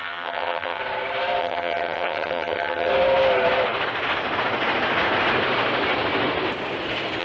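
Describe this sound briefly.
A train sounding a chord whistle.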